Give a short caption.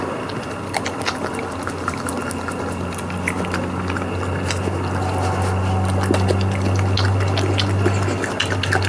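European badger chewing and crunching chips: a steady run of small, sharp crunching clicks from its mouth, over a faint low hum.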